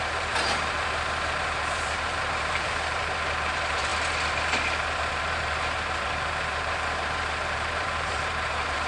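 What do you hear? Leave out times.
Heavy diesel equipment, a wheel loader and crane at a freight-car scrapping site, running steadily with a low drone and a few steady whining tones, punctuated by several short sharp clanks.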